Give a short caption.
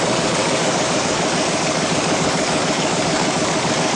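Winkler+Dunnebier 527 GSV.38 envelope folding machine running, a steady, loud mechanical din with a fast fine rattle from its rollers and drives.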